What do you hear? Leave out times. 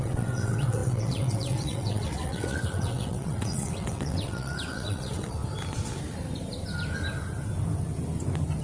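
Outdoor ambience: small birds chirping in short repeated calls over a steady high hiss and a low background rumble, with a few faint clicks.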